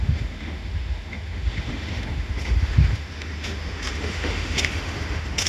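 Wind buffeting the microphone with a low, uneven rumble, and a few light clicks in the second half.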